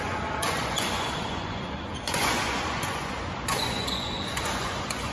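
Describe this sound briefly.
Badminton rackets hitting a shuttlecock during doubles play.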